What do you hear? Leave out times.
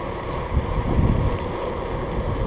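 Wind buffeting the microphone of a camera riding on a moving bicycle, with the tyres rumbling on the road surface.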